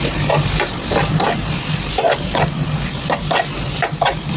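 Spatula stirring and scraping shrimp with fresh dill and coriander leaves around an oiled frying pan: irregular scrapes and clacks every half second or so over a light sizzle of frying.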